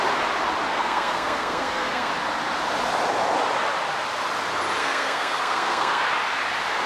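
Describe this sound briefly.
Jet engines of a taxiing Boeing 787 airliner running.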